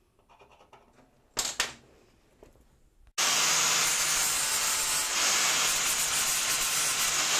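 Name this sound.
angle grinder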